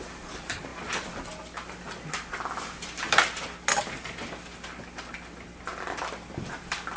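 Dry-erase marker squeaking and scratching on a whiteboard as words are written, in a series of short strokes. The loudest squeaks come about three and a half seconds in.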